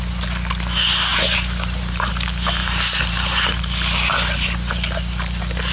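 Two bullmastiffs gnawing a raw cow pelvis: scattered short crunches and wet chewing as they work meat off the bone, over a steady low hum.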